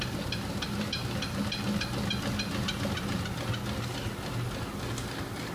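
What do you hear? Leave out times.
Homemade magnet-driven flywheel rig running on its small 24 V electric motor.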